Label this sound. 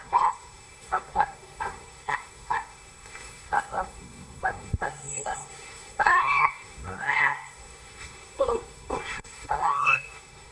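cat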